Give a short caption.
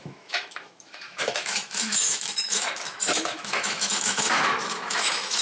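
Small seashells and pebbles clattering as they are dropped into a plastic bottle.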